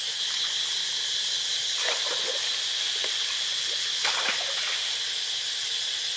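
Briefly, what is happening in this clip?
Steady high-pitched insect drone, with a few brief scuffs and clicks scattered through it.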